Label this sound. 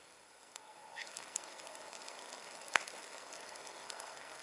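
campfire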